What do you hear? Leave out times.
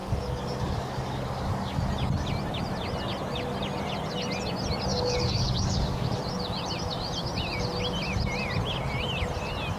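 Many birds singing and chirping at once in a dense, continuous chorus, over a steady low hum with a few low thumps.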